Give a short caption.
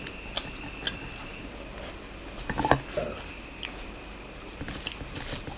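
Close-miked eating sounds of a person eating chicken biryani by hand: chewing, with many small wet mouth clicks and smacks scattered throughout.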